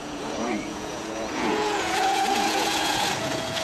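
Fast-electric RC rigger hydroplane running flat out on open water: a steady high motor whine with the hiss of spray, which swells about one and a half seconds in as the boat comes closer.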